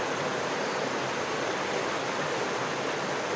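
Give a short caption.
Stream water flowing past grassy banks, a steady even rush with no change.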